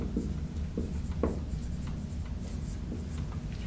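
Marker writing on a whiteboard: a run of short, faint strokes that thin out after the first second and a half.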